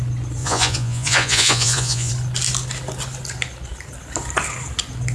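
Paper rustling and crinkling as a folded instruction leaflet and a printed card are handled, in scattered short rustles over a low steady hum.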